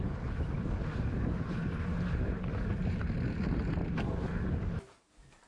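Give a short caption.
Wind buffeting the microphone of a handlebar-mounted camera on a moving mountain bike, with knobby-tyre road noise and scattered clicks and rattles.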